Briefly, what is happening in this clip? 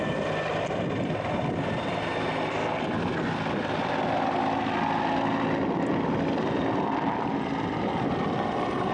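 Bell 412 helicopter in flight, its four-bladed main rotor and twin turboshaft engines running steadily.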